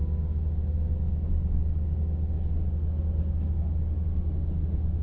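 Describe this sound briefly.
Diesel engine of a KTR700 single-car diesel railcar running steadily under power as the car pulls slowly out of the station, a deep, steady rumble heard from inside the passenger cabin.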